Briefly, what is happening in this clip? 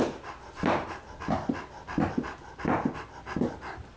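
Great Dane panting with his mouth open, lying on his side.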